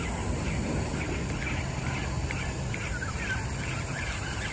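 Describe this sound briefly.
Outdoor ambience.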